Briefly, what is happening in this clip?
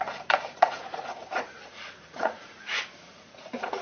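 Metal parts and hand tools clinking and scraping while a Stihl TS400 cutoff saw is being reassembled by hand, in irregular bursts of clatter with short pauses between them.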